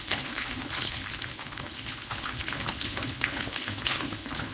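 Sun-dried pork skin deep-frying in hot oil in a wok: a steady sizzle with many small crackling pops, as the pieces puff up into pork cracklings.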